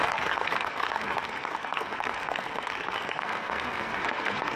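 Stadium crowd applauding, with one clapper close by standing out in steady claps about three to four a second.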